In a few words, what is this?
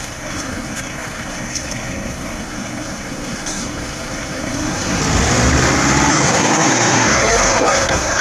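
SUV engine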